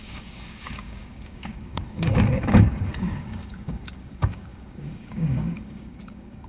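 Soft eating sounds: a plastic fork clicking and scraping in a molded-fibre takeout container of fries and shrimp, with scattered short clicks and a couple of brief mumbled sounds through a full mouth.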